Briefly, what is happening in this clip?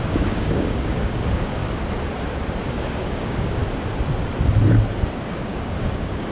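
Steady rush of Havasu Creek's flowing water, with wind rumbling on the microphone.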